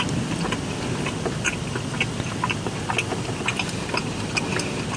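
A person chewing a mouthful of soft breadstick, heard as faint, irregular small clicks and smacks of the mouth.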